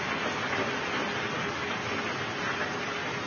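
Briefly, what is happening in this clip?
Cobblestones sliding and clattering in a steady dense rush as the barge is unloaded, mixed with rain on the wet steel deck. A steady machine hum runs underneath, and a few sharper single clacks stand out.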